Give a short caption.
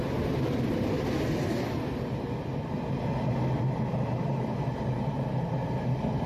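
E500-series electric locomotive hauling thirteen Chu-Kuang coaches running through an underground station platform: a loud, steady rumble of wheels and motor hum, echoing off the station walls.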